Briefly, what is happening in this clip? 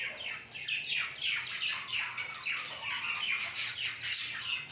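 Budgerigar chattering: a continuous warble of rapid chirps and squawks.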